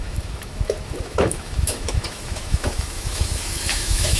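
Light clicks and knocks as the Nissan Leaf's front charge-port lid is lifted open, with a hiss of rain growing louder near the end.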